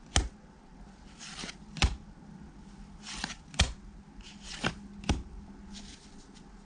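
A stack of 1991 Pacific football trading cards being flipped through by hand, one card at a time: soft sliding swishes of card stock, with a short sharp tap or snap every second or so as each card is moved to the back of the stack.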